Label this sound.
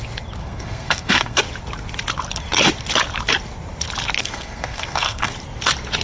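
footsteps in mud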